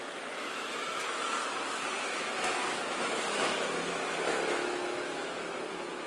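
A motor vehicle passing close by amid street traffic noise, its sound swelling to a peak about three and a half seconds in and then fading.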